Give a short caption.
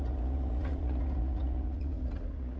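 Excavator's diesel engine running steadily, with a few knocks from the machine.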